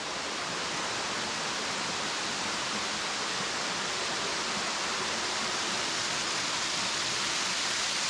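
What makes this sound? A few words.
waterfall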